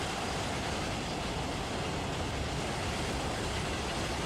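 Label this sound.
freight train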